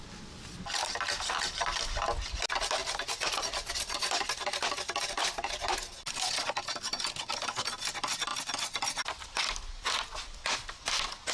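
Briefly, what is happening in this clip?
Green bamboo being worked with machetes: irregular hollow knocks and cracks as culms are split and stripped into slats, some strokes ringing briefly.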